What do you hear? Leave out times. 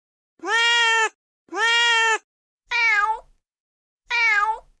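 Recorded domestic cat meows played from a cat-sounds app.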